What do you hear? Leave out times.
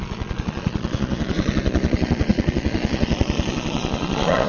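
Dogs barking and yelping in rapid, continuous bursts.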